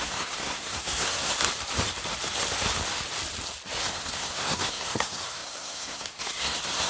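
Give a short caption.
Bubble wrap being pulled and unwrapped by hand.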